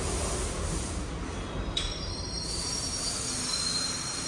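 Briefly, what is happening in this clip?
New York City subway train running, a low rumble that slowly grows quieter.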